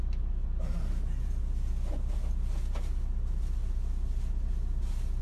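Steady low drone of an idling 18-wheeler heard inside its sleeper cab, with a few faint light knocks of things being handled.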